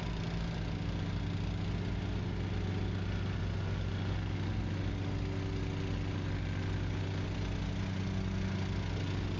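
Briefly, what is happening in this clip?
Engine of a piece of paving or excavation machinery running steadily at a constant speed, with a low, even throb.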